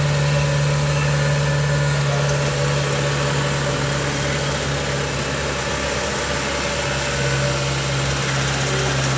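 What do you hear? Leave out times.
Kubota DC70 Plus combine harvester's diesel engine running steadily.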